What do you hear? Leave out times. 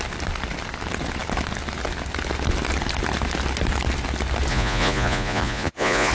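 Rain falling, a steady patter of drops on water and wet ground with many scattered close drop clicks.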